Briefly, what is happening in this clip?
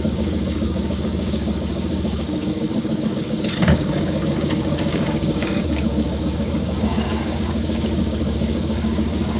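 Boat motor idling steadily.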